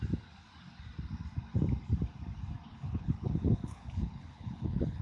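Wind buffeting the microphone in irregular low rumbling gusts, stronger from about one and a half seconds in.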